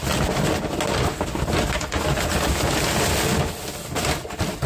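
Plastic bags of frozen food crinkling and rustling as they are handled, with small knocks of frozen packages.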